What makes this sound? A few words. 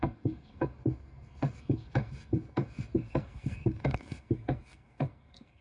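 dough kneading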